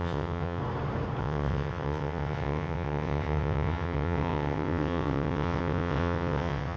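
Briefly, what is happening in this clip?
Steady engine hum and road noise of a car driving slowly, heard from inside the cabin.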